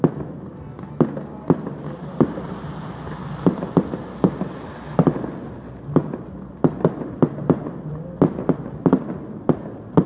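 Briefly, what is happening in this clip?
Fireworks display: a rapid, irregular string of sharp bangs from bursting shells.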